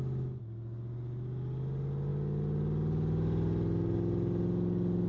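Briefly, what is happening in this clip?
Supercharged 6.2-litre HEMI V8 of a Ram 1500 TRX pulling under throttle.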